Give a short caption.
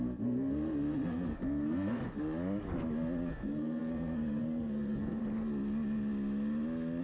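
Dirt bike engine revving up and down continually as the throttle is worked.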